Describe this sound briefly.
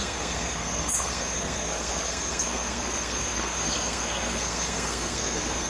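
An insect's steady, unbroken high-pitched trill.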